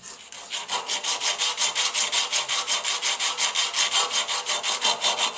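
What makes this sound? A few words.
metal scraping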